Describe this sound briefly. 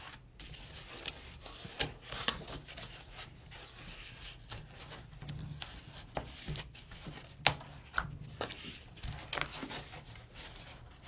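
Corrugated cardboard being folded along its score lines and pressed flat against a tabletop: uneven rustling and scraping with sharp clicks here and there.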